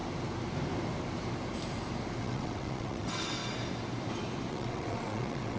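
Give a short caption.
Steady, fairly loud mechanical background noise: a continuous rumble and hiss with a low hum underneath.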